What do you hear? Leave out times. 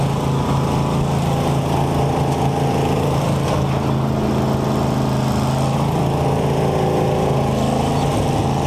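Combine harvester's engine running hard close to the cab, its pitch rising and falling as the throttle is worked.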